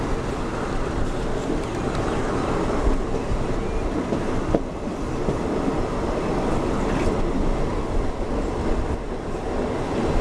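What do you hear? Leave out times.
Passenger train running along the track, heard from inside a third-class coach: a loud, steady rumble of wheels on the rails.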